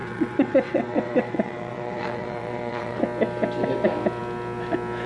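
Electric hair clippers buzzing steadily, with two runs of short irregular clicks over the buzz, about half a second in and again around three and a half seconds in.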